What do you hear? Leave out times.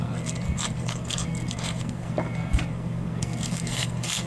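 A long knife cutting and scraping through a bluefin tuna collar, pulling through flesh and skin along the bone in irregular short scrapes and clicks. A steady low hum runs underneath.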